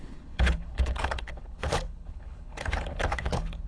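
Typing on a computer keyboard: scattered keystrokes with two louder key strikes in the first two seconds, then a quick run of keys near the end.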